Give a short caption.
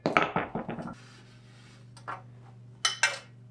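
Steel hand tools on a bicycle's bottom bracket as it is taken apart: a string of separate sharp metal clicks.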